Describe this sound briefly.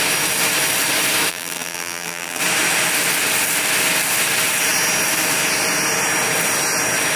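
Vacuum cleaner with a brush nozzle running steadily: a continuous rush of air with a steady high-pitched motor whine.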